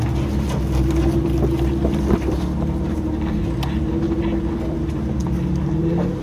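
Jeep engine running steadily at low revs as it crawls over rocks, a constant drone, with scattered small knocks and clicks.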